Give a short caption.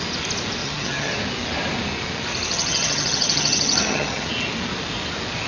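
Outdoor ambience with a steady low background rumble.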